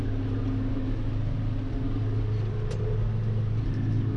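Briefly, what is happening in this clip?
John Deere 7810 tractor's six-cylinder diesel running steadily under load while pulling a rotary cutter (bush hog) through weeds, heard from inside the cab as an even, deep drone.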